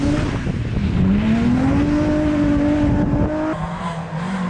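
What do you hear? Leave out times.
Historic rally cars at full throttle on a wet stage, among them a BMW E30 3 Series and a Ford Escort Mk1: engines revving hard and falling back through gear changes as each car passes, with abrupt changes from one car to the next.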